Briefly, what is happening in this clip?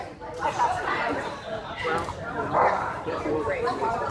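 Indistinct voices of a handler and spectators in a large hall, with a dog barking as it runs the agility course.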